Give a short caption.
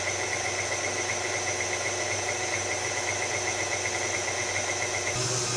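KitchenAid Artisan stand mixer running, its wire whisk beating egg whites into meringue in a glass bowl.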